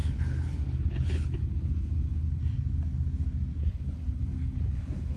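An engine running steadily at an even speed, a low rumble that holds the same pitch throughout.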